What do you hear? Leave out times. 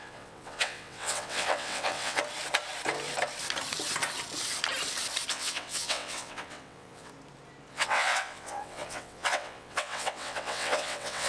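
Whole peeled onions being sliced on a stainless rotary slicer: dense, crisp crackling as the blade shears through the onion, in two long runs, over a steady low hum.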